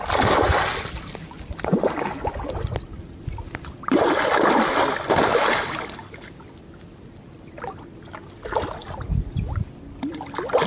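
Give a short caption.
A hooked fish thrashing at the surface of shallow water as it is played in on a rod, in bursts of splashing and sloshing with quieter pauses between.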